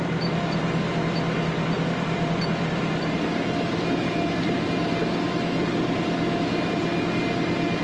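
Tractor engine running steadily while driving through the field, heard from inside the cab: a constant drone with a steady low hum.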